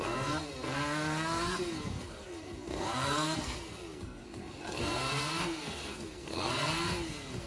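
Two-stroke chainsaw revved up and let back down about four times, roughly every two seconds, dropping to a steadier lower speed near the end.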